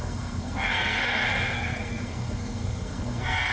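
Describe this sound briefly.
A person's faint, slow breathing.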